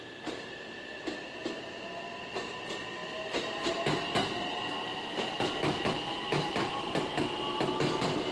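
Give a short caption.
JR West 227 series two-car electric train accelerating past: the traction motors' inverter whine sounds as several tones that climb steadily in pitch, while the wheels click over rail joints faster and faster.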